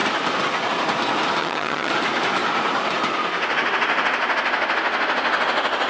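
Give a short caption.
Archive recording of a steam train running by, with a steady rattle of wagon wheels over rail joints.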